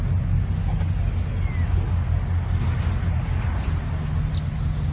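Outdoor pasture ambience: a steady low rumble with a few faint, brief bird chirps.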